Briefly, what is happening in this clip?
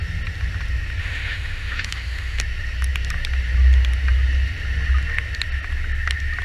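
Amtrak passenger cars rolling past close by: a low pulsing rumble of steel wheels on rail with a steady high ring and scattered sharp clicks.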